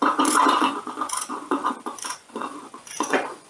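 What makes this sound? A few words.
ratchet wrench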